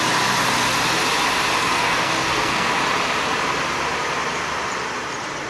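Steady motor vehicle engine and road noise, slowly fading.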